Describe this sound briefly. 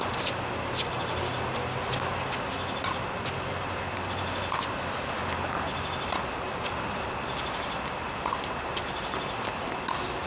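Tennis balls being struck by rackets and bouncing on the court in a rally.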